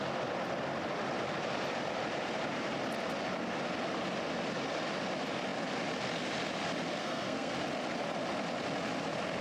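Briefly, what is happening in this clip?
SR.N4 cross-Channel hovercraft's four gas turbines, pylon-mounted propellers and lift fans running loud and steady as the craft comes in off the sea and up onto the hoverport apron.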